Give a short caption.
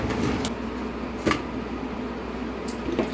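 Hands handling an Audi TT instrument-cluster circuit board on a desk, with rubbing noise over a steady hum.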